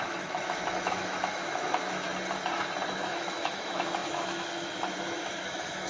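Racca y Cía pasta dough mixer running, its motor and drive giving a steady hum while the hook arm kneads flour in the steel bowl, with frequent irregular light ticks over the hum.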